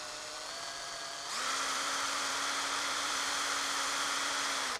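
Cordless drill spinning a wire wheel brush against a Tecumseh cylinder head, scrubbing carbon off the combustion chamber. The motor whines steadily, rising slightly in pitch. About a second in it gets louder, with the rasp of the brush on the metal. It stops abruptly shortly before the end and starts again straight away.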